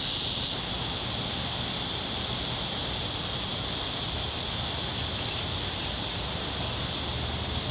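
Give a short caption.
Red-bellied woodpecker nestlings begging from inside the nest cavity as an adult feeds at the hole: many short, high squeaky calls, repeated throughout.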